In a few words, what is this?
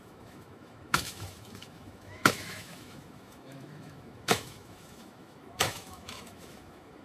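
impact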